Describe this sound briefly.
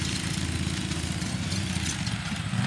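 Sport quad ATV engine revving and running hard on a dirt track, its pitch rising and falling with each throttle burst and gear change.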